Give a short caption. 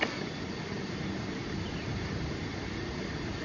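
Insects chirring steadily at a high pitch over a low rustling background.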